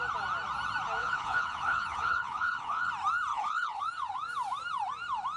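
Fire engine's siren on the yelp setting, sweeping quickly up and down in pitch about three times a second, loud as the rig passes close by: a 2016 Spartan Gladiator / Smeal rescue engine responding with lights and siren.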